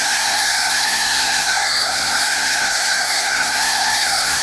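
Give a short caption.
GEPRC Cinelog 35 ducted cinewhoop drone's motors and propellers whining continuously, the pitch wavering up and down with the throttle as it flies.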